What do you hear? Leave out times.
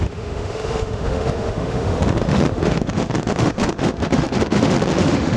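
Two-stroke Lambretta scooter engine running at road speed, mostly buried under heavy wind noise on the microphone, its faint tone rising and falling a little.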